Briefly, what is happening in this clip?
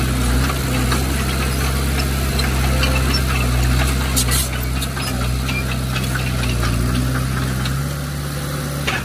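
Bulldozer's diesel engine running steadily under load, with a squealing haze from the working machine and a few sharp clicks or knocks.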